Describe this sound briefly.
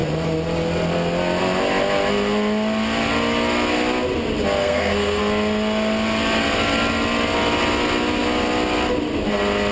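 Racing car engine heard from inside the cabin at speed.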